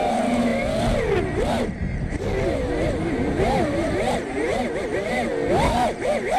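FPV quadcopter's brushless motors and propellers whining, their pitch swinging up and down quickly with the throttle, heard through the onboard camera's microphone along with the rush of prop wash and wind.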